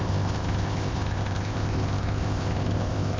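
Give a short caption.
Outrigger bangka's inboard engine running steadily under way, loud and close.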